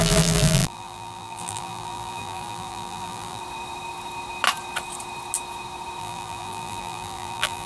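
A steady low room hum that cuts out abruptly about half a second in, leaving near silence with a single faint click about four and a half seconds in.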